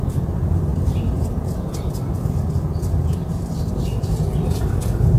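Low, steady drone of a distant small airplane from a nearby flight school, with a few faint light ticks over it.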